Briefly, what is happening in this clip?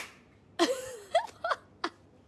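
Scattered sharp knocks and taps from play on a floor, with a few short vocal sounds such as a squeal or laugh.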